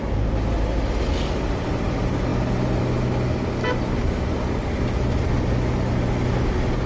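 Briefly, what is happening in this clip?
City traffic heard from a moving vehicle.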